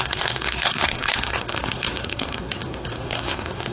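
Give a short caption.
Clear plastic cello bag crinkling and crackling in the hands as it is opened and a booklet is pulled out.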